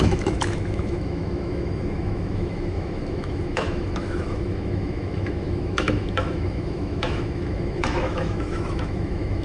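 Pot of chicken broth boiling with a steady bubbling, broken by a handful of sharp clicks of metal utensils knocking against the pot as chicken pieces go in and are stirred.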